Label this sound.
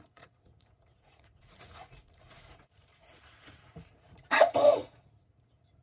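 chewing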